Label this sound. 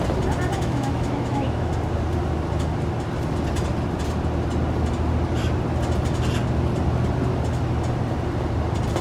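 bus engine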